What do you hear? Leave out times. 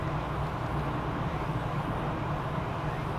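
Steady outdoor background of distant road traffic: a continuous low rumble and hiss.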